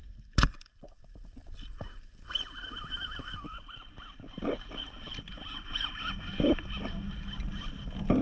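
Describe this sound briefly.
Underwater sound picked up by a diver's camera in its housing: muffled water swishing and gurgling with scattered knocks and bubbles.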